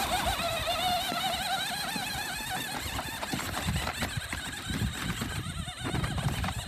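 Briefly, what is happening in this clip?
Electric motor of a radio-controlled monster truck whining, its pitch wavering quickly up and down as the truck speeds up and slows.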